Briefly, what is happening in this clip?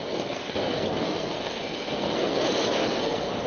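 Wind buffeting the microphone of a camera carried by a cantering horse's rider, with the horse's hoofbeats on turf underneath.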